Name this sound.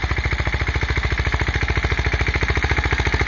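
tractor engine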